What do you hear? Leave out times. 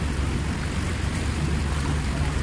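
Steady, even rush of a fast-flowing river.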